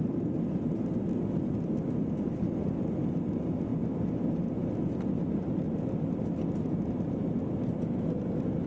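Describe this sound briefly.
Steady, deep cabin noise inside an Airbus A320-232 at takeoff thrust, its IAE V2500 engines running hard through the takeoff roll, liftoff and initial climb.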